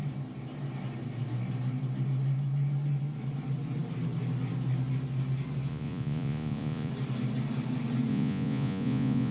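A 4 kW electric motor on a variable-frequency drive spins a scooter wheel up through a chain drive. The steady machine hum grows slowly louder, and its pitch rises a little near the end as the speed is stepped up.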